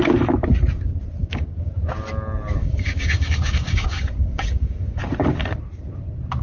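Thick heat-shrink tubing being pried and peeled off a GPS tracker on a dog collar: bursts of rubbing and scraping plastic, loudest just under half a second in. A short squeak comes about two seconds in, and a few sharp clicks follow later.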